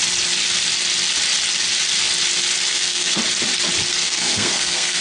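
Black drum fillets frying in melted butter and minced garlic in a hot pan: a steady, even sizzle.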